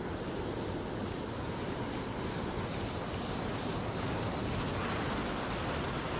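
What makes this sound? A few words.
ocean waves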